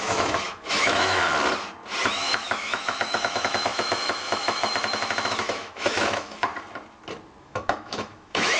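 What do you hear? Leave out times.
Porter-Cable cordless drill driving long bolts through a wooden futon arm into the metal stretcher rail. Several runs of the motor: it whines up to speed, holds, and winds down.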